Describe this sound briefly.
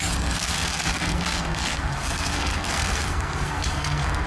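Irregular rustling and light knocks from a new tent being handled and unpacked, over a steady low rumble.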